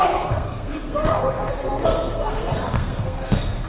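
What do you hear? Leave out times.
Live basketball game in an echoing gym: a ball dribbled on a hardwood court, short high squeaks of shoes, and players and spectators calling out, with louder shouts a few times.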